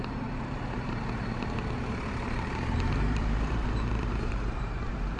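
Low rumble of a motor vehicle going by, growing loudest about halfway through and easing near the end, with scattered small clicks of a cat eating and licking.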